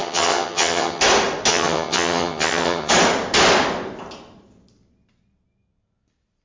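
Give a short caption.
A DeWalt 20V cordless angle grinder with a cut-off wheel cutting into a steel trailer wall.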